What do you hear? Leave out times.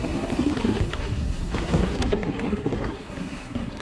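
Trek Slash mountain bike running fast down a dirt and leaf-litter trail: tyres rolling over the dirt with a steady rumble, many short knocks and rattles from the bike over bumps, and wind buffeting the microphone.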